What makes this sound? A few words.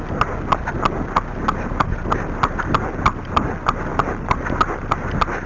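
horse hooves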